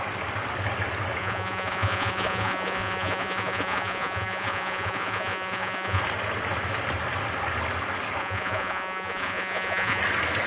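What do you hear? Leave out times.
Steady rush of running water.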